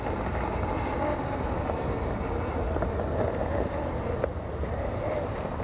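Axial SCX10 II Trail Honcho RC crawler's electric motor and gears running with a wavering whine as it crawls over tree roots, under a steady low rumble of wind on the microphone.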